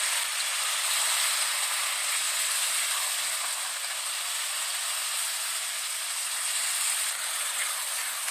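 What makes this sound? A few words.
frying meat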